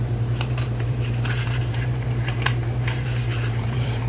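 Plastic hair cap of an Angry Mama microwave cleaner being twisted on its body in the hands, giving a string of small irregular clicks and creaks, with a steady low hum underneath. The cap is being turned to the left, the wrong way for it to come off.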